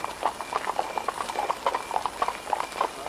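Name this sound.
horse hooves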